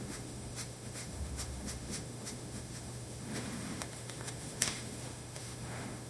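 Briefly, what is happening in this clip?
Colored pencil scratching on paper in many short strokes and taps, faint.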